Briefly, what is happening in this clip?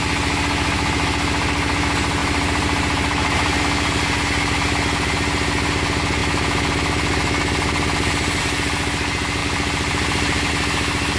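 Vertical band sawmill running steadily, powered by a stationary engine, as a log is fed slowly into the blade, sawing.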